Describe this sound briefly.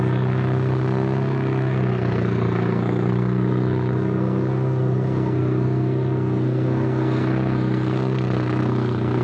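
Chevrolet S-10 pickup's engine held at high revs as the truck works through deep mud, a loud steady note that sags and climbs slightly without letting up.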